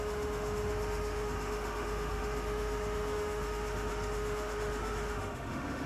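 Tour boat's engine running steadily, with a droning note that drops to a lower note about five and a half seconds in.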